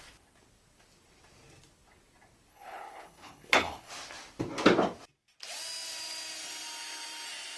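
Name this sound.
cordless drill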